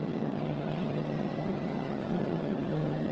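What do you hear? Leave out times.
Electric whine of an RC model excavator's motors.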